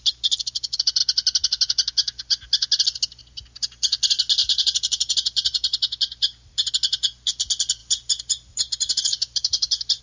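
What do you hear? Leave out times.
Chipmunk calling.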